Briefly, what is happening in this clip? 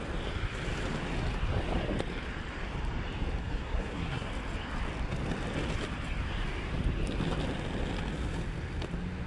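Stereo Vinyl Cruiser skateboard's wheels rolling fast down an asphalt street, a steady rumble mixed with wind buffeting the microphone. There are a few sharp clicks along the way.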